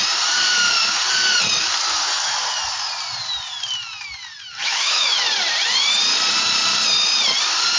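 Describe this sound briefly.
Corded electric drill boring into a wooden plank, its motor whine wavering as the bit bites into the wood.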